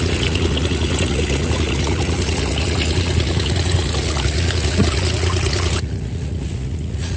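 Irrigation water running along a wide earthen channel, over a steady low hum. The hiss of the water drops away suddenly about five and a half seconds in.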